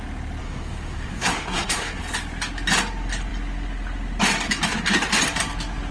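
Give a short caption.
Komatsu PC30 mini excavator's diesel engine running steadily.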